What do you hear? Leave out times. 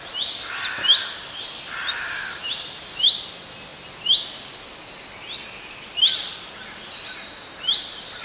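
Birds calling.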